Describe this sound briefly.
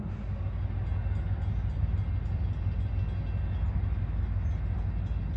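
EMD SW1200 diesel switcher locomotive running, its 12-cylinder two-stroke EMD 567 engine giving a steady low rumble.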